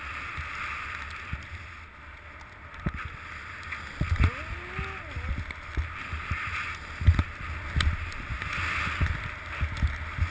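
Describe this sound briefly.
Muffled rush of powder snow and air past an action camera descending through deep snow, with frequent dull thumps as bumps and turns jolt the camera.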